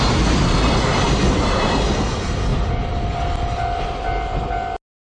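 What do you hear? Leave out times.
Container wagons of a freight train rolling past a level crossing: a loud, steady rumble of wheels on rail.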